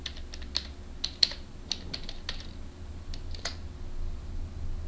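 Typing on a computer keyboard: about a dozen quick, uneven keystrokes over the first three and a half seconds, then the typing stops. A steady low hum runs underneath.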